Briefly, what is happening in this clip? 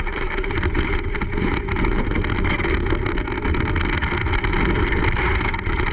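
Traxxas Slash RC short-course truck driving hard, heard from a camera mounted on the truck: its motor and drivetrain whine with tyre and chassis rattle over pavement, gravel and grass, and wind on the microphone.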